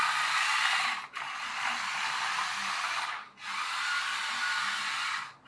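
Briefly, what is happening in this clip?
Small brushed electric motor and plastic gearbox of a toy RC truck whirring as it drives across a wooden floor.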